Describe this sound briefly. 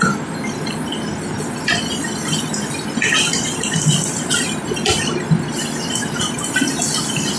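Shredded chicken frying faintly in a little oil in a nonstick pan, with a soft crackling sizzle, while a plastic spatula stirs and scrapes it, giving a few light clicks against the pan.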